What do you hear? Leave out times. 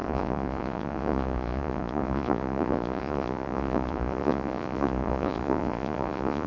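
Distant fireworks booming and rumbling with crackle.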